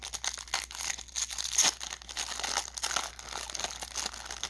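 Hands tearing open and crinkling the plastic wrapper of a baseball card pack: a dense, continuous run of crackles and rustles.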